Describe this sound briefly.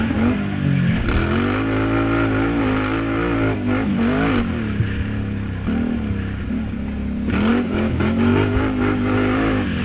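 Can-Am Renegade 800R quad's V-twin engine revving hard and backing off over and over.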